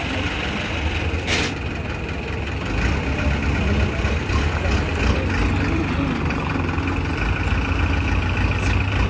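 Engine of the recovery vehicle running steadily, growing louder about two and a half seconds in, with a steady high whine over it and a single sharp click about one and a half seconds in.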